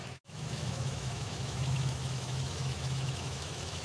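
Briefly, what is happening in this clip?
Chopped tomatoes and onion sizzling in oil in a metal kadai, a steady hiss over a low hum, cut off to silence briefly several times.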